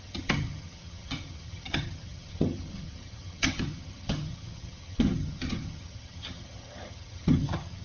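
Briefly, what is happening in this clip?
Soft taps as a stack of trading cards is handled.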